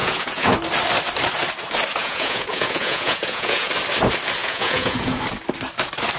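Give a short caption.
Kitchen handling sounds.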